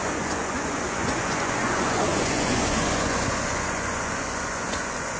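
Steady rushing wind noise on the microphone, with a car passing on the road, its tyre noise swelling in the middle.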